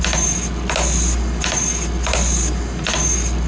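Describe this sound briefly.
KST X08 v5.0 micro servo sweeping its arm back and forth on 3.8 volts, near the bottom of its rated range.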